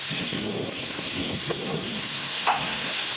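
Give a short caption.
C11 steam tank locomotive running past with its passenger cars, exhaust beats and wheel noise coming and going.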